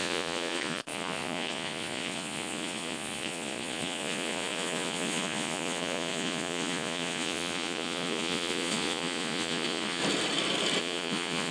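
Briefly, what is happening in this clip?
Model trains running on the layout's track: a continuous rattling whir of small wheels over rail joints with electric motor hum.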